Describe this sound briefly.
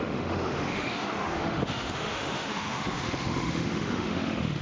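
Dirt bike engine revving up and down as it accelerates and corners on a dirt track, its pitch rising and falling repeatedly.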